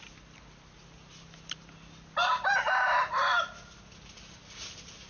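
A rooster crowing once, about two and a half seconds in, a loud call of several rising and falling syllables lasting just over a second.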